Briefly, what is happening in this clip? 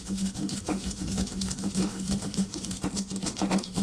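Wooden pestle grinding green chillies and garlic into a wet paste in a stone mortar: steady rubbing and scraping.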